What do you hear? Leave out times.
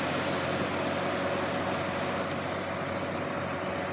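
Heavy construction machinery's diesel engine running steadily with a constant hum and a steady higher whine, its level unchanging.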